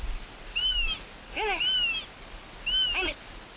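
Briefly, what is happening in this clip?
A bird dog yipping and whining in short excited cries while it hunts through a brush pile.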